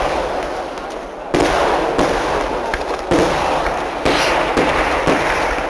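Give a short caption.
Kerala temple fireworks (vedikettu).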